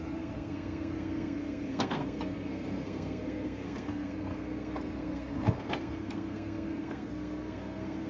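XCMG backhoe loader's diesel engine running steadily while its backhoe arm works the bucket into stony soil and brush, with a few sharp knocks, the loudest a little over five seconds in.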